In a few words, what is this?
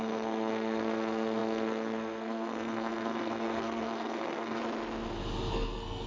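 aircraft engine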